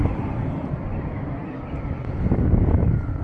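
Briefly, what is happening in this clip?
City street traffic.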